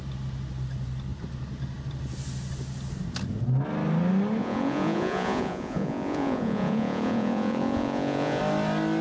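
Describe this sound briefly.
A 2014 Ford Mustang's 3.7-litre V6 on a ghost cam tune, with long-tube headers, H-pipe and muffler delete, heard from inside the cabin. It idles.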